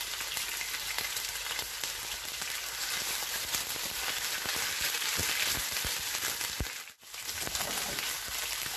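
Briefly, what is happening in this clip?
Garlic and ginger sizzling in hot oil with whole spices in a nonstick frying pan, stirred with a spatula.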